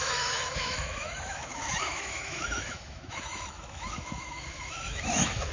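Brushless electric motor of a Traxxas Maxx RC monster truck whining, its pitch rising and falling with the throttle as it drives across grass, over a low rumbling noise.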